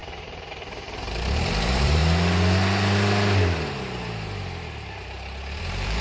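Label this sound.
jeep engine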